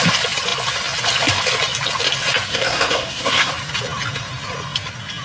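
African buffalo and lionesses running through shallow marsh water and grass: a dense rush of splashing with scattered sharp splashes and knocks, fading toward the end.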